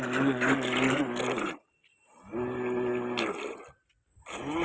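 A 1000 KV brushless (BLDC) motor of a homemade RC boat spinning its 3D-printed propeller in the water in three throttle bursts, each a steady hum with churning water, the pitch rising briefly as a burst starts. It cuts out about one and a half seconds in and again near four seconds, with short pauses between runs.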